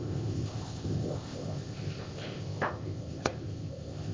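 Food sizzling on a hibachi flat-top griddle, with several sharp metal clanks of the chef's spatula against the steel: one at the start, two about three seconds in, and one at the end. A steady low hum runs underneath.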